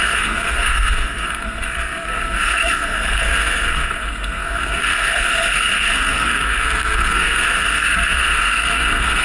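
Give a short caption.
Rush of air over a helmet-mounted camera's microphone and the scraping hiss of edges sliding on firm, hard-packed piste during a downhill run.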